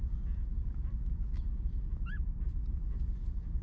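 A nursing puppy gives a short high whimper, two quick squeaks about two seconds in, over a steady low rumble and faint scattered clicks.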